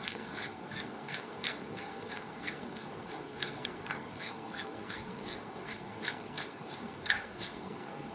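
Hand-twisted pepper mill grinding pepper over a pan: a faint run of crunching ticks, about three a second.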